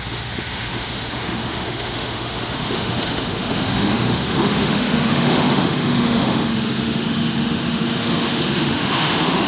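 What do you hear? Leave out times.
Nissan Patrol Y61 engine working under load as the SUV churns through deep mud and water, with tyres splashing and spraying mud.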